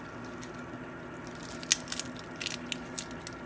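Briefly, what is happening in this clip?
Skunks and raccoons eating peanuts and seed on a wooden deck: scattered crunching and chewing clicks, over a steady low hum.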